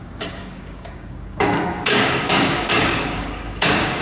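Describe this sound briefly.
Metal knocks and clacks from a manual screen printing press as the metal screen frame is handled and set in the press's screen clamp. A few light clicks come first.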